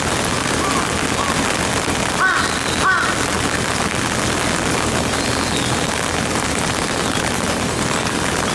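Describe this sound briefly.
Steady rain noise.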